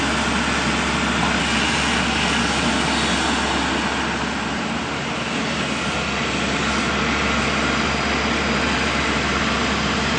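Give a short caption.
Kobelco SK200 hydraulic excavator's diesel engine running steadily as the machine works, a continuous low drone.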